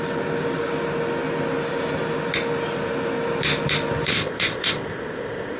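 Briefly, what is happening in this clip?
Kitchen knife chopping on a cutting board.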